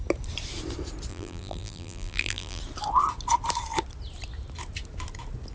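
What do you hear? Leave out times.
Crackling campfire: irregular sharp pops and snaps over a low steady rumble.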